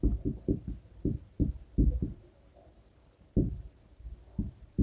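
Marker pen writing on a whiteboard: a run of short, low, dull taps as the strokes hit the board, about ten in the first two seconds, a pause of about a second, then a few more.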